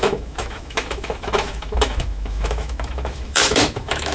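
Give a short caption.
Plastic side covers of a Samsung Xpress laser printer being unclipped and pulled off. The description is a string of sharp plastic clicks and snaps as the clips release, mixed with knocks of the panels and printer body being handled, about a dozen separate strikes.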